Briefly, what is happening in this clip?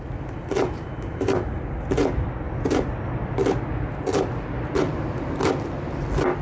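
Chef's knife chopping rolled leafy greens into fine strips on a wooden cutting board.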